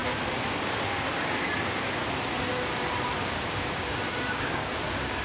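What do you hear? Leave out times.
Heavy rain pouring down steadily on a street and roofs, a dense, even hiss.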